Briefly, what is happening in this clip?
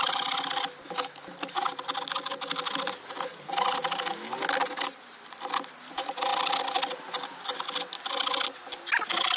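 Small saw blade of a Victorinox pocket knife cutting across a larch board by hand: a run of short back-and-forth sawing strokes with brief pauses between them.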